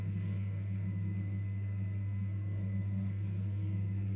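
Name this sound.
thermostat receiver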